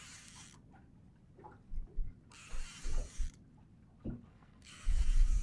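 Multiplier boat reel cranked in three bursts of about a second each, a fast whirring hiss of gears and line as a hooked fish is pumped up from the seabed: rod lifted, then wound down. Wind buffets the microphone in low thumps, loudest during the later bursts.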